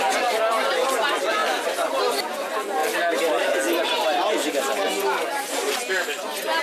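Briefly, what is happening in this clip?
A group of children chattering, many voices talking at once and overlapping, with no single speaker standing out.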